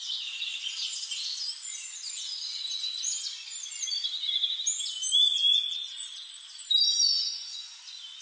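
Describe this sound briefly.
Chorus of songbirds chirping and trilling, many short calls overlapping throughout.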